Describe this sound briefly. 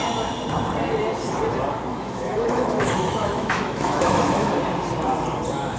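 A racquetball being struck with racquets and hitting the walls.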